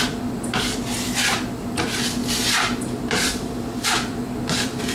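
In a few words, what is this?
putty knife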